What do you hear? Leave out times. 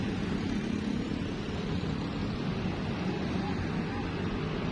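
Diesel intercity bus engines and road traffic.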